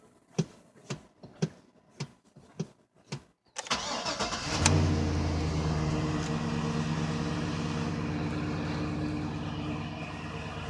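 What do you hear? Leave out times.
Chevy pickup truck's engine started for the first time after an oil change with fresh oil.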